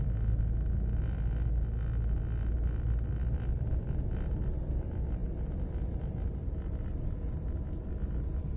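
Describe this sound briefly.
Car on the move.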